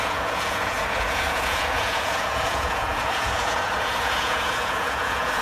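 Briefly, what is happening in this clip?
Caterpillar 950M wheel loader's diesel engine running steadily under load while it plows snow with its front blade and side wing.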